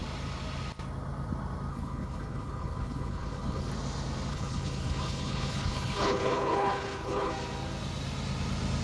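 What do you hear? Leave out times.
CSX diesel locomotive leading a double-stack freight train, its engine rumbling steadily as it approaches.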